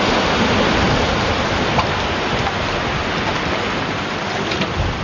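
Steady rush of seawater washing in the shallows over shore rocks, with a few small splashes.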